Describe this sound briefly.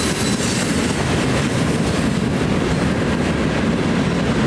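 CSX freight train's tank cars and covered hoppers rolling past close by: steady rumble and clatter of steel wheels over the rail.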